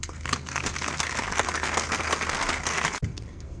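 Outdoor audience applauding: scattered claps at first that quickly fill into dense applause, stopping abruptly about three seconds in.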